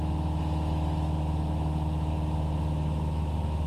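Cessna 172's piston engine and propeller droning steadily inside the cabin, holding power through a steep turn.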